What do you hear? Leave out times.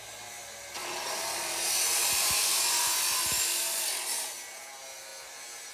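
Abrasive cut-off (chop) saw cutting notches into square steel tube.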